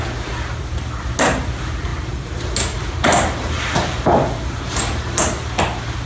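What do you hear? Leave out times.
Metal forearm crutches tapping on a hard wooden floor along with footsteps, a person walking on crutches.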